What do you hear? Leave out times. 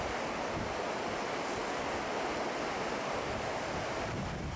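Steady outdoor rushing noise: wind buffeting the microphone over the rush of water.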